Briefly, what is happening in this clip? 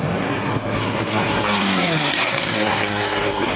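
Single-engine piston fighter's propeller engine flying a low pass.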